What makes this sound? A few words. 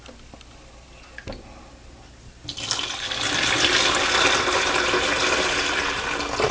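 liquid pouring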